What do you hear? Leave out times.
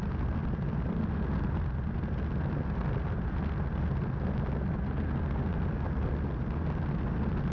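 Steady low rumble of airflow buffeting a camera mounted under a light aircraft's wing in flight, with the aircraft's engine and propeller drone running beneath it.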